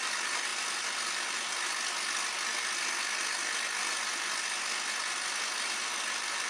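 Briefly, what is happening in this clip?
A vacuum cleaner running steadily, drawing the plasma away from the spark gap of a microwave-oven-transformer-powered high-voltage circuit, mixed with the firing spark gap's continuous hiss. The noise is even, with no breaks or separate cracks.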